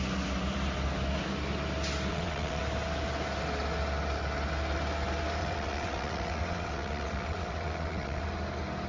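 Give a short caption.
Mini skid steer loader's engine running steadily under work.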